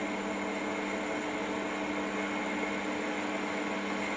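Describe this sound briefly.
Metal lathe running steadily, a hum with several steady whining tones over it, while a high-speed-steel boring tool takes a finishing cut in the part's ER32 collet bore.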